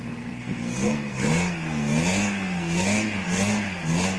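Lifted Toyota pickup's engine revving up and down in repeated surges, about six times after the first second, as the driver works the throttle trying to get up a slick, muddy clay bank.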